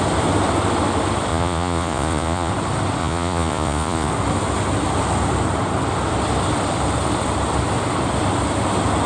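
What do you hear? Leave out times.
Wooden fishing boats' inboard engines running steadily, a low even drone mixed with the wash of surf.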